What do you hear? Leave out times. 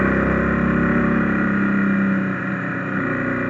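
Motorcycle engine running under way.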